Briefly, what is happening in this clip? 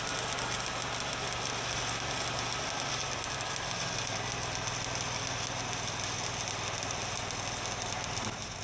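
Stick welding arc crackling and sizzling steadily as a weld pass is run over an earlier bead on a steel dock plate bumper.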